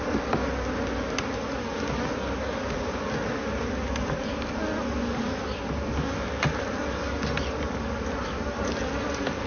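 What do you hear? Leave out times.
Honey bees buzzing steadily around an open hive.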